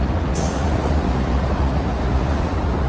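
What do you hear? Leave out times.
Steady low rumble of a container ship passing under way.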